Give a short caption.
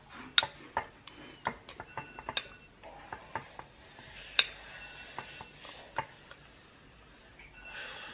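Dishes, cutlery and packaging being handled: scattered clicks and clinks.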